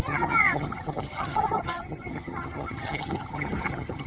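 Wind buffeting the microphone in an open kayak on the water, a steady low rumble. High voices call out briefly near the start and again around the middle.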